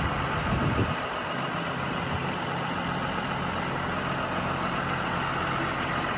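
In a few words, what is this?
tractor engine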